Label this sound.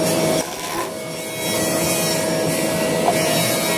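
cordless drill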